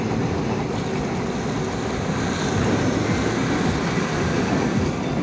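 Tanker truck's diesel engine working hard as it struggles for grip on a muddy slope, its rear tyres slipping: a steady, dense rumbling noise.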